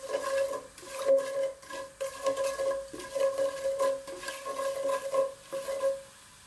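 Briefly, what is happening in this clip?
Wooden spatula stirring and scraping cumin seeds frying in oil in a non-stick pot, the quick strokes carrying a ringing tone.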